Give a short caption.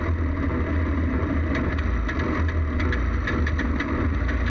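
Champ kart's engine running steadily at racing speed, heard from an onboard camera on the roll cage, with many small rattles and knocks from the chassis.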